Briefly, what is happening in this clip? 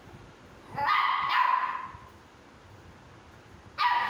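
Two-month-old pit bull puppy barking in high-pitched puppy barks.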